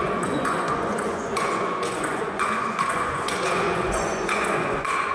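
Sandpaper table tennis rally: the ball clicks off sandpaper-faced bats and the table at about two hits a second.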